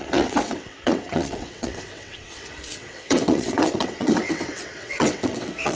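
Bananas being cut from the bunch with a knife and dropped into a cardboard box: a run of irregular dull knocks and thuds, the loudest about a third of a second in, again around three seconds in and once more near five seconds.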